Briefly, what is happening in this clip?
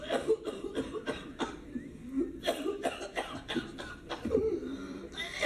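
A man coughing repeatedly in a long, unbroken fit of short, sharp coughs.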